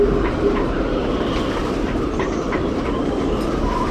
workum, het zool: marina, berth h - the city, the country & me: marina, aboard a sailing yacht
stormy night (force 7-8), short after midnight, the wind is flapping the tarp
the city, the country & me: july 21, 2008